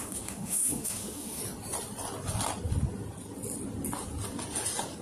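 Close mouth sounds of someone biting into and chewing a burger: wet smacking and soft clicks, the sharpest about half a second in.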